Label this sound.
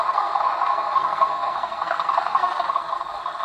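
model train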